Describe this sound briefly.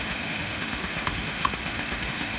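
Two Stihl 088 two-stroke chainsaws running steadily together, driving a long bar through a redwood log on a double-ended Alaskan chainsaw mill.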